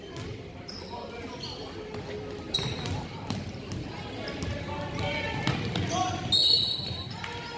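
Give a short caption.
A basketball bouncing on a hardwood gym floor during play, among voices of players and spectators, with the echo of a large gym.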